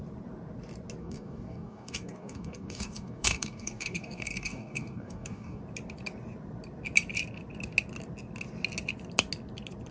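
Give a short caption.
Light clicks, rattles and scrapes of a die-cast Tomica ladder fire engine being handled, its plastic ladder turned and extended.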